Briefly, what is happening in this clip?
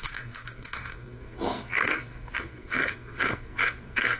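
A Sun Chips Original multigrain chip being bitten and chewed.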